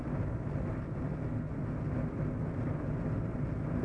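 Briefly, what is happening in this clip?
Car driving, heard from inside the cabin.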